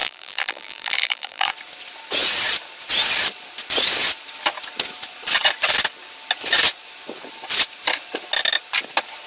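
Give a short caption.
Cabinet assembly: a power drill driving screws into melamine cabinet panels in short bursts, a few in quick succession early on, among many sharp knocks and clatters of the panels and tools being handled.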